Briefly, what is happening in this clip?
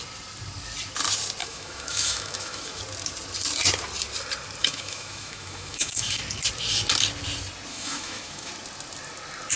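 Silicone mould being flexed and peeled open by hand, the cast pieces cracking free.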